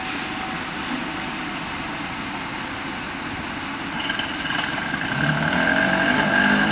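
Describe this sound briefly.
Concrete mixer truck's engine running at steady high revs.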